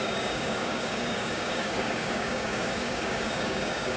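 Vacuum cleaner running steadily as its hose is worked over the floor: an even rushing hum with a faint steady high whine.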